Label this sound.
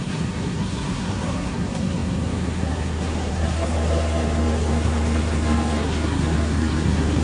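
car engine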